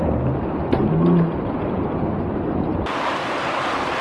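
A pack of mountain bikes rolling past on an asphalt road, a steady hiss of tyres and drivetrains with a low rumble. The sound turns abruptly fuller and brighter about three seconds in.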